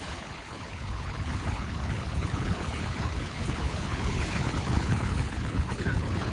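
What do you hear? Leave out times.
Motorcycle on the move in traffic: steady engine, tyre and wind noise.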